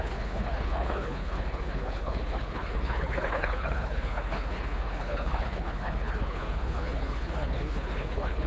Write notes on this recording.
Walking through the site in protest, People cheering, Nearby streets are packed with all the people participating in the protest, The number of people participating in protests over Half a million, Binaural recordings, Sony PCM D100 + Soundman OKM II